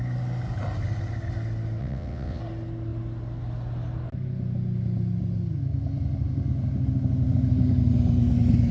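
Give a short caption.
Motorcycles riding through a hairpin bend one after another, their engines running with the revs rising and falling as they lean through the curve and accelerate out of it. The sound breaks off abruptly several times as one pass cuts to the next, and it is loudest as a bike passes close.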